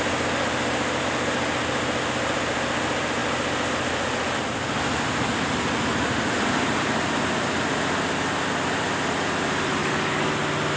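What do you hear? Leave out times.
Multi-head computerized embroidery machine running: a loud, steady mechanical din of many stitching heads, with a low hum underneath.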